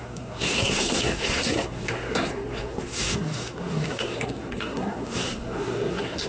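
Eating utensils clinking and scraping against a metal bowl and dishes in scattered sharp clicks, over a low steady hum.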